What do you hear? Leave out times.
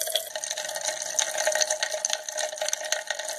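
Test tube of potassium permanganate and sulfuric acid under a layer of alcohol, popping with small sharp cracks as manganese heptoxide flashes at the acid–alcohol boundary.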